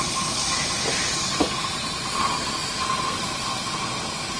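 Gas soldering iron's flame hissing steadily, with two faint ticks about one and a half seconds in.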